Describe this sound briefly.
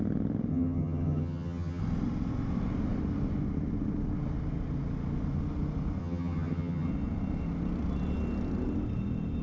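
KTM Duke 390's single-cylinder engine running in low gears at town speeds.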